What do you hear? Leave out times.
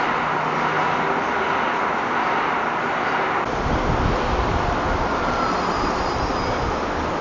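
Steady vehicle and street noise with a faint even hum.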